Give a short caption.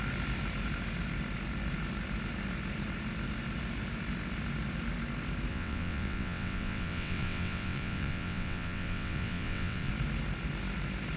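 Paramotor engine and propeller running steadily in flight, with wind rushing over the microphone.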